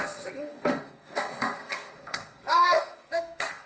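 Soundtrack of a promotional video played over a room's loudspeakers: voices that are not picked up as words, broken by several sharp knocks or slaps.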